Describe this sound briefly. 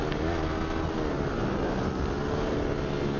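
Yamaha R15 V3's single-cylinder engine breathing through a replica Leo Vince Cobra exhaust with its dB killer removed, running at a steady cruise.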